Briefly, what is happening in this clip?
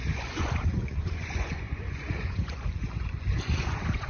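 Wind gusting across the microphone, with small waves lapping on a sandy shore.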